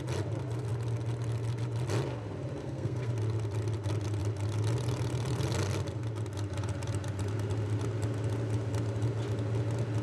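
Small-block V8 of a 4x4 pulling truck idling steadily through its vertical exhaust stacks at the end of a pull, after being backed off from full throttle.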